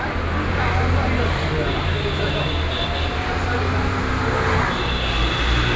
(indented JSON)
{
  "title": "Taipei city, Taiwan - Small shops",
  "date": "2012-11-12 13:47:00",
  "latitude": "25.03",
  "longitude": "121.55",
  "altitude": "19",
  "timezone": "Asia/Taipei"
}